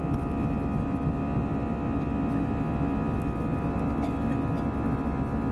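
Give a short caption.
Airbus A320-214's CFM56 jet engines heard steadily from inside the cabin: a low, even rumble with several steady whining tones above it.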